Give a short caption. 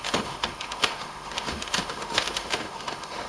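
Hands freeing a figure from its packaging: stiff clear plastic and twist ties give irregular small clicks and crinkles, a few louder ticks among them.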